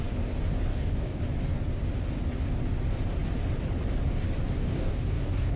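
Steady low drone of a Volvo truck's engine and road noise, heard from inside the cab while driving at cruising speed.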